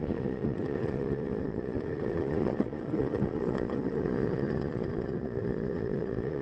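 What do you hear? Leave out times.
Motorcycle engine running steadily at cruising speed while riding, with wind rushing over the microphone.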